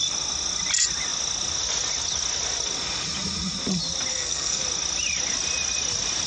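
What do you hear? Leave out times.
Steady high-pitched insect drone in marshland, two unbroken tones like crickets, over a low rumble. A few short, sharp clicks break in.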